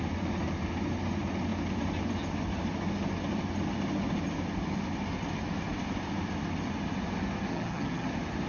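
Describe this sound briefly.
Maxxi Bimo NDR 102L rice combine harvester running steadily while harvesting rice: a continuous engine and machinery drone with a strong low hum.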